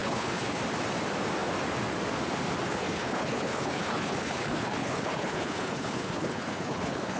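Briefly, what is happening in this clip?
Ocean surf breaking and washing ashore.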